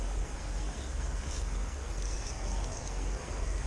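Spinning reel being cranked to retrieve fishing line, over a steady low rumble.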